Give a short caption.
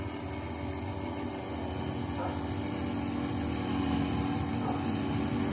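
Arris M900 quadcopter's electric motors and propellers buzzing steadily as it hovers and comes down to land.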